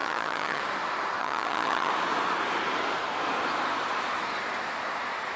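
Jet airliner engines: a steady rush of noise that slowly fades.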